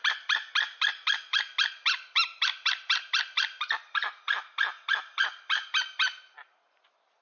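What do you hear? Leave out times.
White-tailed eagle calling.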